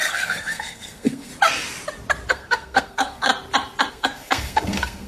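A person laughing off-camera in a run of short, rapid bursts, about four a second, for a couple of seconds.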